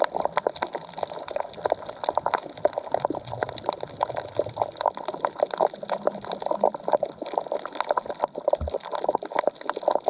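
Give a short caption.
Underwater sound on a coral reef: a dense, irregular crackle of countless tiny clicks, the reef noise of snapping shrimp.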